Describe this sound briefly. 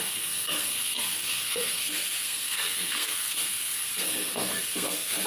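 Metal spatula scraping and knocking against a thin metal wok in quick, irregular strokes while minced pork and garlic sizzle steadily in the hot oil.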